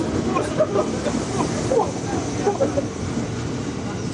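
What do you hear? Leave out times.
KRL Commuter Line electric multiple unit running in along the platform close by: a steady rumble of wheels and traction motors.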